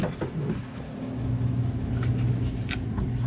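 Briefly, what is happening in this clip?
A steady low motor hum.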